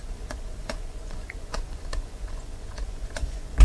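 Bowman Chrome baseball cards being thumbed off a stack one at a time, a short light click with each card, about two a second. Near the end comes one much louder thump.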